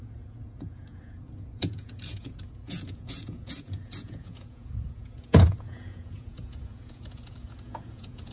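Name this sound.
socket wrench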